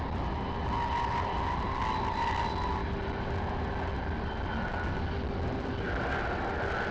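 Steady rumble of an electric passenger train running along the track at speed, heard from on board, with faint whining tones above it.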